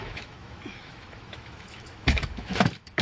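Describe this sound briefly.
Metal frame of a folding utility wagon rattling and clicking as it is collapsed and handled.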